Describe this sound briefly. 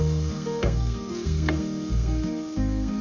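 Chopped onion sizzling as it fries in coconut oil in a clay pot, stirred with a wooden spoon, with now and then a sharper scrape or knock of the spoon against the pot.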